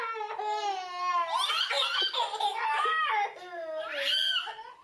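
Small child laughing in high-pitched, long wavering peals during rough-and-tumble play with a blanket.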